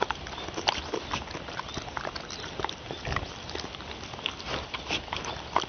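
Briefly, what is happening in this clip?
Two dogs eating chopped vegetables and meat off a paper plate.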